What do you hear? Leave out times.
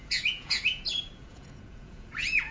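Oriental magpie-robin singing: short phrases of sharp whistled notes and quick up-and-down sweeps, with brief pauses between phrases.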